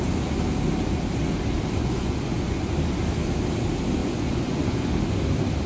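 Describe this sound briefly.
Steady low rumble of road and engine noise heard from inside a moving vehicle.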